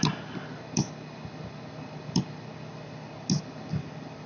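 Four separate sharp clicks of a computer mouse, irregularly spaced about a second apart, with a fainter fifth click near the end.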